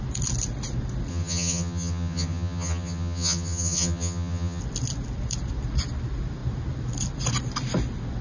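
Small scissors snipping through thin leather in short, irregular, quiet cuts, a snip every half second to a second or so, as a small cat shape is trimmed out.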